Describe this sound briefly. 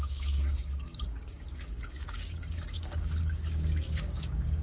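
Water running and dripping from a hose onto wet banana leaves, with wet handling sounds and short knocks as goat stomach and intestines are pulled apart.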